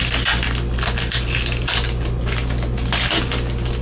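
Foil wrapper of a trading-card pack being torn open and crinkled by hand: a run of sharp crackles, the loudest about half a second in and again past three seconds.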